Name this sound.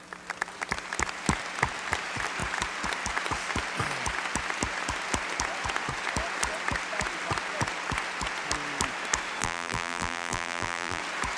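audience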